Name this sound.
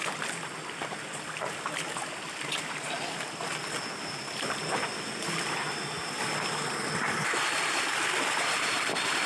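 stream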